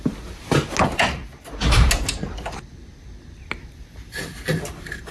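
Hands handling small metal hardware at a vending machine door, with nuts being fitted onto the card-reader bracket's studs: scattered light clicks and knocks, and a duller knock about two seconds in.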